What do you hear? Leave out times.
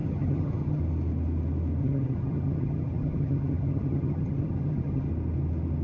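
Steady cabin noise inside a Boeing 737-8 MAX in its climb after takeoff: the CFM LEAP-1B turbofan engines running at climb power, a strong even low hum under a steady rushing of air.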